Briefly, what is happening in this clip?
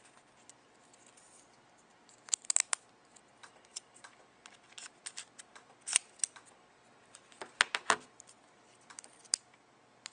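Irregular small clicks and scrapes of a SIM card being handled and fitted into an original iPhone (2G)'s SIM tray.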